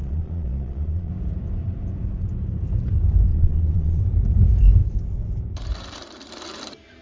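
Low rumble of a car driving on the road, heard from inside the cabin, growing louder about three to four seconds in. Near the end a burst of hiss lasts about a second, then the rumble is gone.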